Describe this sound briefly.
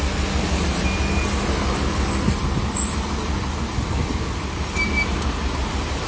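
Motor vehicles running close by.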